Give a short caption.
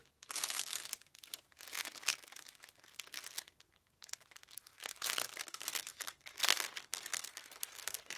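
Plastic packaging crinkling as cellophane sleeves and bubble wrap are handled and pulled apart, in irregular bursts with a few short pauses.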